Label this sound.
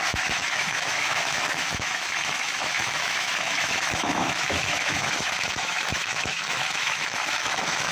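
frying food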